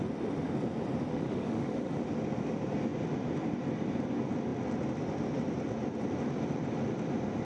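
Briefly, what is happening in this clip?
Steady roar of engine and airflow inside the cabin of an Airbus A320 in its climb after take-off.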